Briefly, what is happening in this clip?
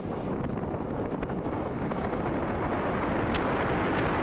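Wind rushing over the microphone of a moving motor scooter.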